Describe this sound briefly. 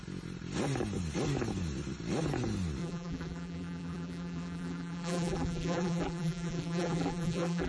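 2018 BMW S1000RR inline-four revved at standstill through an SC Project exhaust. Repeated quick throttle blips fall back with pops and crackles.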